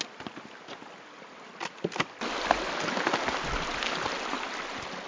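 Footsteps and trekking-pole taps on icy snow. About two and a half seconds in, a small meltwater stream starts rushing steadily right at the microphone, with boot steps in the icy slush beside it.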